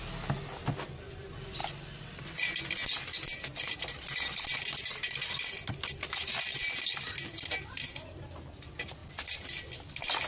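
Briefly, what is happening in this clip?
Dry sand blocks crushed and crumbled by hand, crunchy crackling with grains and chunks pattering into a stainless steel bowl. It comes in irregular bursts with short pauses between handfuls.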